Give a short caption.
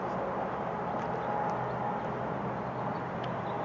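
Diesel locomotive engine running with a steady drone as the locomotive approaches along the track.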